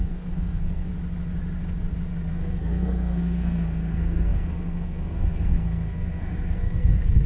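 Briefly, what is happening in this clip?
Jeep Wrangler TJ's engine running at low revs, a steady low rumble, as the Jeep crawls slowly off-road across a steep side slope.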